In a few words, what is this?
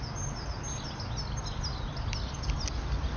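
songbird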